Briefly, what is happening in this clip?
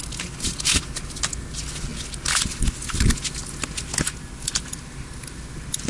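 Handling sounds from an old paper pamphlet being moved and closed on a work surface: scattered light clicks and taps.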